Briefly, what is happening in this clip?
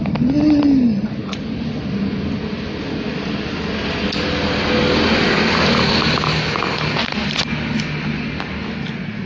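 Eating instant noodles with chopsticks.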